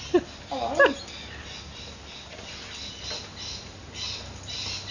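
Birds calling: a couple of short calls about half a second in, then a run of rapid high chirps over the last second and a half.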